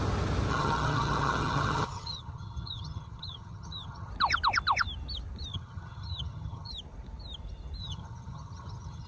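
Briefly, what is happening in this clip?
Baby chick peeping: a steady run of short, high peeps.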